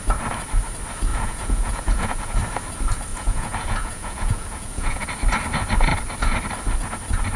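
Footsteps on a tunnel floor, a dull thump every half second or so, with a person's heavy breathing swelling and fading close to the microphone.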